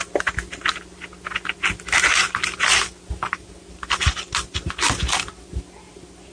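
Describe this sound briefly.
Aluminium foil crinkling and crackling in irregular bursts as it is pulled open by hand, faint.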